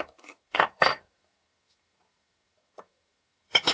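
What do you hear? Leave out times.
Sharp metal clicks and clacks from the steel case and small internal parts of a GU multipoint mortise lock being handled during reassembly.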